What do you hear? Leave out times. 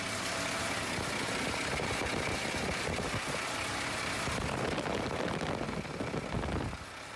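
Renault Kerax truck's diesel engine running at idle, heard up close at the open engine bay.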